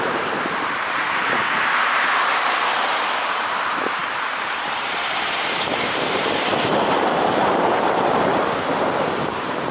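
Steady road and wind noise from a car driving along a street, picked up by its dashcam, swelling louder about six and a half seconds in.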